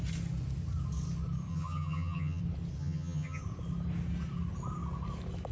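A bird calling over and over, a short wavering phrase about every second and a half, over a steady low rumble; a single sharp click near the end.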